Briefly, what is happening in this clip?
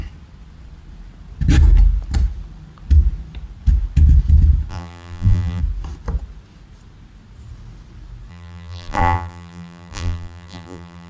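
Handling clicks and knocks as carbon rods are pushed and worked into holes in the bottom of a thin clear plastic cup: irregular taps and rattles in small clusters.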